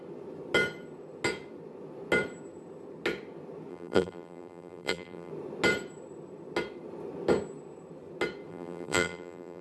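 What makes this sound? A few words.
hammer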